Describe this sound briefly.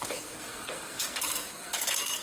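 Egg grading machinery running.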